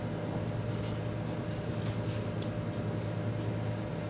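Steady low hum and hiss of room tone, with a few faint clicks.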